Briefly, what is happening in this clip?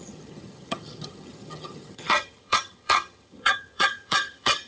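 A hatchet used as a hammer, driving a stake through the plate of an offroad ground anchor.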